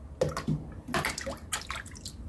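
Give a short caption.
Water splashing and sloshing in a plastic basin as a scoop of creolin is tipped in and swished around to mix it into the water.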